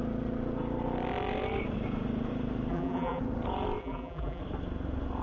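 Motorcycle engine running steadily at cruising speed, heard from the rider's seat.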